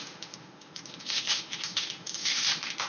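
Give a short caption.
Wax-paper wrapper of a 1985 Topps baseball card pack crinkling in a run of sharp, irregular crackles as it is peeled open by hand.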